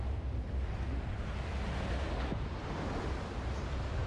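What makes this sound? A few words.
ocean surf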